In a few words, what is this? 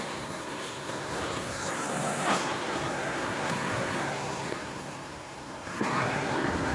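vacuum cleaner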